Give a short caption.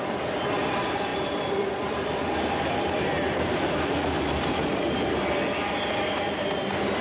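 Autorack freight cars rolling past at close range: a loud, steady rumble and rattle of steel wheels on the rails, with thin, steady high squealing tones over it.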